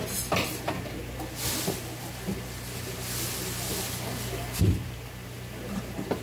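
Knife chopping and scraping small whole fish on a wooden cutting board: a sharp knock at the start, another under half a second in and the loudest about four and a half seconds in, with rasping scrapes in between. A steady low hum runs underneath.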